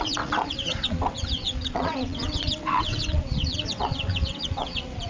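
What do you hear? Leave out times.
Chickens peeping and clucking.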